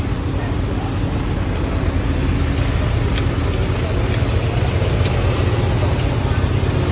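Wind buffeting the phone's microphone, a steady low rumble that grows slightly louder, over street traffic.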